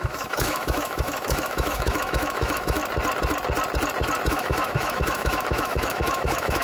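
Vintage single-cylinder stationary engine running at a steady idle, its exhaust beats coming about five a second.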